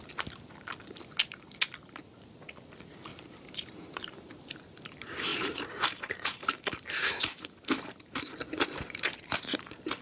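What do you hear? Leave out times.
Close-miked eating of jjapaghetti black bean noodles.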